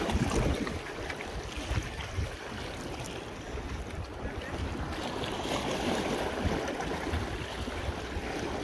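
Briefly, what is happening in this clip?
Sea water lapping and washing against the rocks of a stone breakwater, rising and falling in surges, with wind buffeting the microphone.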